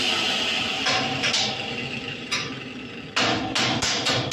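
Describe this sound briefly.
Stick arc welder's arc sizzling and crackling steadily on steel grill bars.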